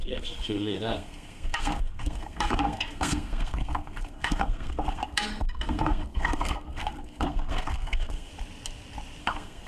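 Wooden spoon stirring diced deer meat and onions in a metal pressure cooker pot, scraping and knocking against the pot many times, while the meat sizzles as it browns.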